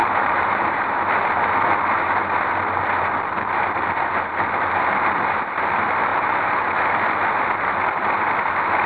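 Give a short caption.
Steady wind and road noise of a soft-top convertible driving along a damp road, picked up by a microphone mounted outside on the car's body.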